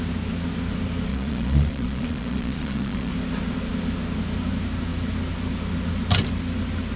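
A steel pick scraping and clicking at the small E-clip on a turbo wastegate actuator rod, over a steady low background hum. Near the end one sharp metallic click stands out, the clip popping off the rod.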